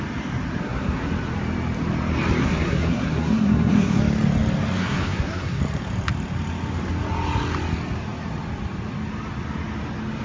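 Road traffic: motor vehicles passing close by, their engine sound swelling to its loudest about three and a half seconds in and again near the end. A single sharp click about six and a half seconds in.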